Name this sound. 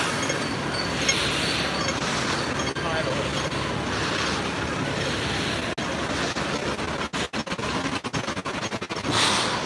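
street ambience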